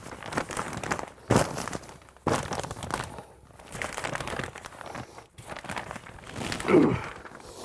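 Plastic-faced fiberglass insulation blanket crinkling and rustling in irregular bursts as it is shoved and laid into place between floor joists. A brief falling pitched sound comes near the end.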